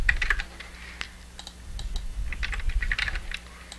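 Computer keyboard keystrokes and mouse clicks in short scattered bursts while text is selected and copied.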